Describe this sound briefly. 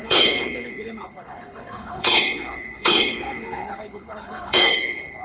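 Hammer striking steel on a truck's underside.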